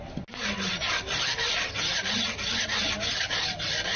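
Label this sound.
knife sharpening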